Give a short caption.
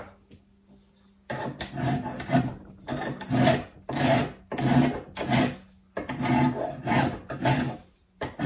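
Hand file cutting a small piece of brass clamped in a bench vise, shaping it into a wedge.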